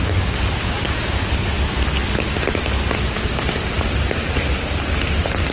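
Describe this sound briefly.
Steady rain falling on paving stones and lake water, an even hiss with many small sharp drop ticks.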